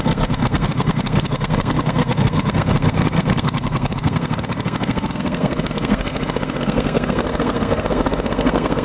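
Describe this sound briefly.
Yamaha Tri-Zinger's small two-stroke engine running steadily on full choke just after a cold start.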